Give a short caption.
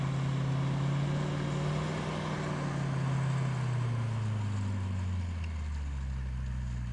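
Mercedes-Benz G-Class engine running steadily under load as the 4x4 crawls through deep mud.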